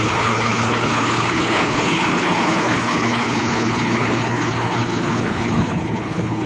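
A loaded Tata tipper truck's diesel engine running steadily as the truck drives off on a dirt haul road, at an even, unchanging pitch.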